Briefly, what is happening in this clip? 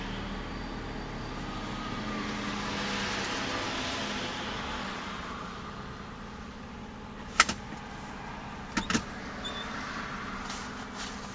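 Steady road and engine noise of a moving car, heard inside the cabin, with a low hum and a few sharp clicks or knocks scattered through.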